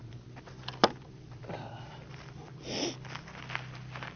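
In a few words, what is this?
rifle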